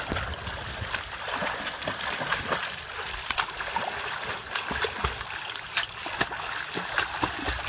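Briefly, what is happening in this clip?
A swimmer's front-crawl arm strokes and flutter kick splashing in shallow sea water: irregular splashes over a steady wash of water.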